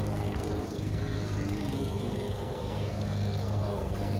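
Kingsong S18 electric unicycle's hub motor humming steadily while riding, an even low drone.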